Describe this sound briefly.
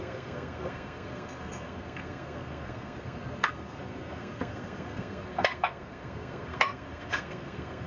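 A room air conditioner running with a steady hum, and over it a scattering of short metal clinks and knocks as cans are handled and set down on a countertop.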